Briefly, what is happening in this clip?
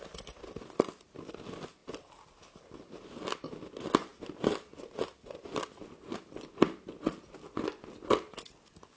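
Close-miked crunching and chewing of humidifier frost, bite after bite: dense, quick crisp crunches, with a few short lulls between mouthfuls.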